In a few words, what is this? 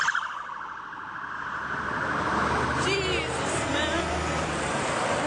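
police siren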